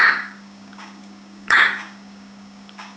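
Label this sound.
hand clap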